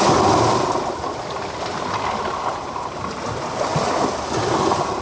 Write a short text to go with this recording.
Recorded with a Sound Devices MixPre-3 and a pair of DPA 4060s.